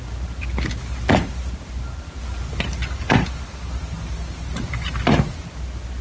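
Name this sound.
casket bier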